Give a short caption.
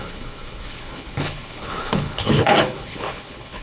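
Handling noise from the plastic handle of a hot air rework wand and a knife on the bench: rubbing with a few light taps and clicks.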